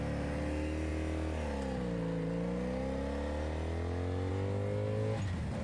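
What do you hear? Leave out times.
1985 Honda Magna 700's V4 engine pulling away and accelerating.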